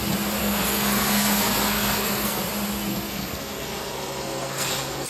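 Yellow peas being unloaded from a semi's hopper trailer into a grain conveyor: a steady machine hum under a constant rush of flowing grain. It stops abruptly a little after four and a half seconds in.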